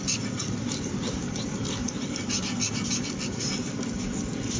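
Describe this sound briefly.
CPM 3V steel knife blade stroked back and forth on a wet Naniwa Chosera 3000 grit water stone, a run of light, steady scraping strokes: the final polishing of the bevel and edge.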